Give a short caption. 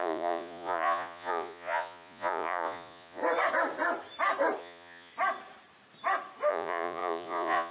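A caged dog barking without pause at a leopard prowling just outside its cage, alarm barking at a predator.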